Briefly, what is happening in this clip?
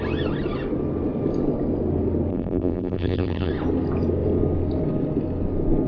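Steady low hum of a Suzuki outboard motor idling under wind and water noise.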